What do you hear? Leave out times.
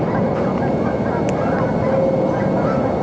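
A continuous chorus of many distant bird calls from a flock, overlapping with no break, over a steady background hum.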